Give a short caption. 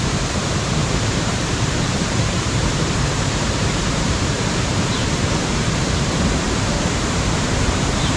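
Steady rush of water from a jungle waterfall and its stream.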